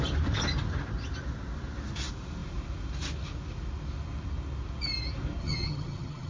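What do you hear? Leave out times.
Tram running on street track: a steady low rumble of wheels and motors with sharp clanks over rail joints and points.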